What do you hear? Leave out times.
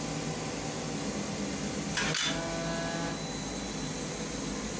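Hardinge CHNC III SP CNC chucker lathe running under power: a steady mechanical hum, with rising and falling whines as the slides move and a few sharp clunks as the tool turret moves and locks in position.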